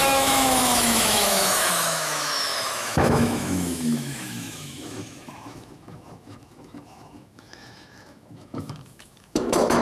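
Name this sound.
router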